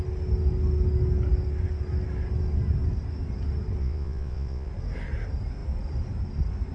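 Low steady rumble of a distant jet aircraft, with a faint steady engine tone that fades out about four seconds in. A constant high insect buzz runs underneath, and a brief chirp comes about five seconds in.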